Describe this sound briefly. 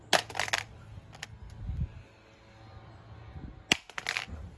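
LG Optimus smartphone, its screen already shattered, striking hard stone ground again and again. Several sharp cracking clatters.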